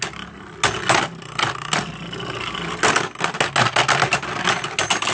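Two Beyblade Burst spinning tops clacking against each other again and again in a plastic stadium, in quick irregular hits over a faint spinning whir.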